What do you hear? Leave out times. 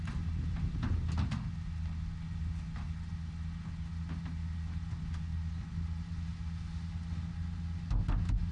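Pickup truck engine idling steadily.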